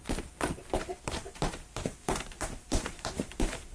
run road
running on slightly crunchy ground
run, running, steps